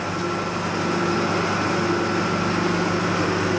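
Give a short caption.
Bell backhoe loader's diesel engine running steadily.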